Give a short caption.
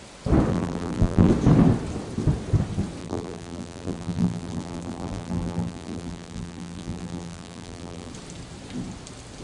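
Steady rain with two loud rolls of thunder.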